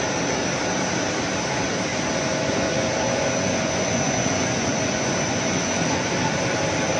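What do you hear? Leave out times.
Single-screw snack pellet extruder line running.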